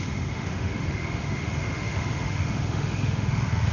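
Steady outdoor background noise: a continuous low rumble under an even hiss, with a thin, faint steady high tone.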